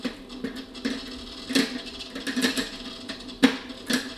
Lörick, Düsseldorf, Deutschland - Düsseldorf, Wevelinghoferstr, kybernetic op art objects
The sound of kybernetic op art objects of the private collection of Lutz Dresen. Here no. 01 an rotating wood object
soundmap nrw - topographic field recordings, social ambiences and art places
Düsseldorf, Germany, 25 April